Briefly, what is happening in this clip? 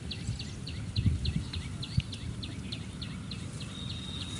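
Low rumbling and sloshing of shallow pond water around a person wading and groping along the bottom by hand, with a few heavier surges. A bird calls in the background.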